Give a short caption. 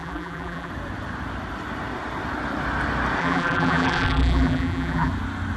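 Road traffic: a vehicle engine running with a steady low hum, while vehicles pass by in three swells that rise and fall.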